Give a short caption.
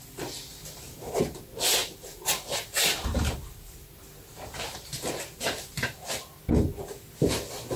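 A car's front bumper being handled and fitted to the car.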